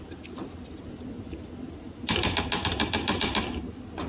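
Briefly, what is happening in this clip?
Foam sponge wedge dabbing paint onto a thin wooden cutout.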